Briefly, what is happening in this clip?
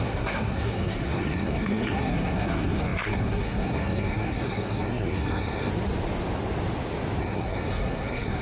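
Night insects chirring steadily in a high, rapidly pulsing trill.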